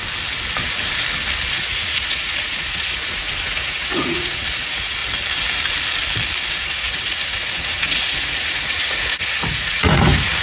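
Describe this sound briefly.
Whole trout frying in butter with diced onions in a nonstick pan: a steady sizzle with a few short knocks and scrapes of a spatula against the pan.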